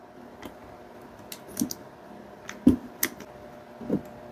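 Scattered small clicks and light knocks of plastic and metal drill parts being handled and pressed into place by hand in an opened Bosch PSB 550 RE drill housing, irregular and a second or so apart.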